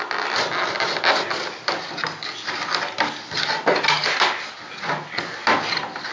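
Hand scraping along the edges of a freshly vacuum-bagged fiberglass flap to clean off cured epoxy: a quick, irregular run of short scratchy strokes, with a couple of sharper clicks about four seconds in and near the end.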